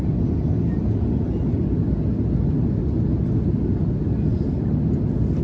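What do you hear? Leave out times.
Steady low rumble of an airliner's passenger cabin in flight: engine and airflow noise heard through the fuselage.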